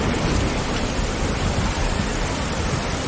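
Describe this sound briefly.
Steady heavy rain with low thunder rumbling, swelling and fading several times.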